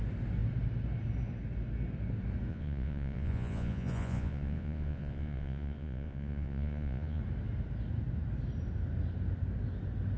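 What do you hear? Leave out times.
Low, steady wind rumble on the microphone outdoors.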